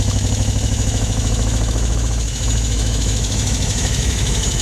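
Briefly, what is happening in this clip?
Engine of the vehicle carrying the camera, running steadily at low speed on a snowy road.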